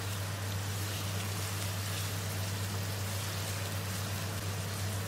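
Marinated chicken pieces sizzling in hot oil in a nonstick wok while being sautéed: a steady frying hiss, with a steady low hum underneath.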